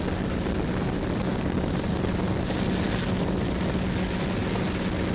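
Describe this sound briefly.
Motorboat engine running steadily at towing speed, a steady low hum under the rush of water and spray.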